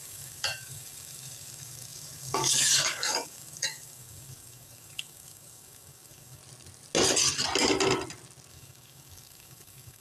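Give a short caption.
A metal ladle scraping and clinking against a stainless steel pot as thick spinach and potato curry is dished out into a bowl. It comes in about five short bursts with quiet between them.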